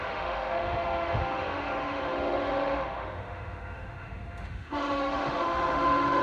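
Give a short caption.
BNSF coal train's locomotive air horn sounding several long blasts, a chord of several tones, growing louder as the train approaches.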